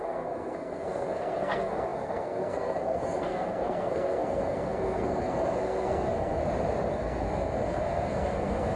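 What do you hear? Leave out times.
Nissan Patrol on tractor-tread tyres churning through a muddy, water-filled rut, its engine working hard under load.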